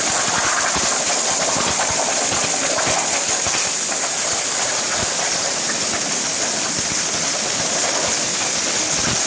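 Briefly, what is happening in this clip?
CNC plasma torch cutting steel plate on a water table: a steady hiss of the plasma arc and its compressed air.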